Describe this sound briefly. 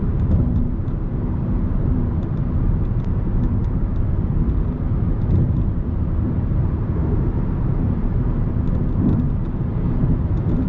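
Audi A3 cruising steadily at highway speed: a continuous even rumble of engine and road noise with a steady hum.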